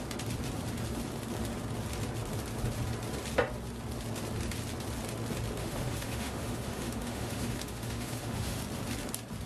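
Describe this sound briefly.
Seafood broth simmering in a paella pan over a gas burner: a steady bubbling hiss over a low rumble.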